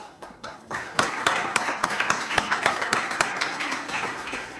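An audience applauding. It starts with a few scattered claps, swells to full applause about half a second in, and dies away near the end.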